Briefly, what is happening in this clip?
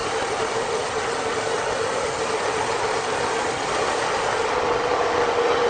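A large band sawmill running steadily with a constant hum, its band blade cutting through a very large log, with a few abrupt changes in the sound where the footage is cut.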